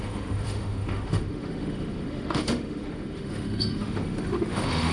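Pontoon boat's outboard motor running steadily at low speed, a low even hum, with a few sharp metal clanks about a second in and midway through as the boat noses onto its trailer.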